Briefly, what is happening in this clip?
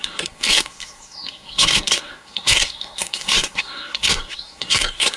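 Knife spine struck along a ferrocerium rod, repeated quick rasping scrapes in several bursts, throwing sparks onto dry grass and leaf tinder to light a fire.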